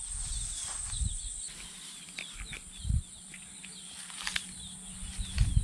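Outdoor rural ambience: many faint, quick, high chirps repeating over a steady high drone, with a few light clicks and a dull knock about three seconds in.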